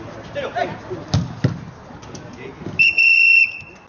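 Referee's whistle blown in one long, steady blast about three seconds in, the loudest sound here, signalling a stop in play in a futsal match. Before it, a few sharp thuds of the ball being kicked and players' shouts.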